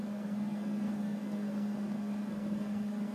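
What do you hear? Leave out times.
Electric arc welder running with a steady hum and hiss, cutting out briefly a few times.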